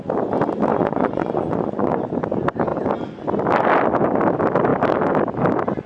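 Wind buffeting the microphone over open-air ambience, with scattered short knocks; the rush swells louder about four seconds in.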